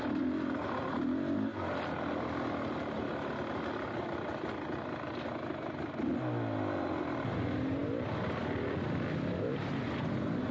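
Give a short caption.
Dirt bike engine running hard while riding, its pitch rising and falling over and over as the throttle is opened and closed.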